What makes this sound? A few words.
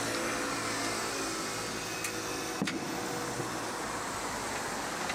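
fireworks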